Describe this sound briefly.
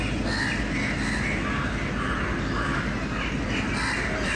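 Birds calling on and off, many short calls.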